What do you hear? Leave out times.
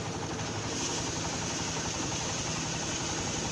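Motor-driven paddy threshing machine running steadily under load as rice sheaves are fed into its spinning drum: a loud, constant mechanical roar with a fast, even rattle.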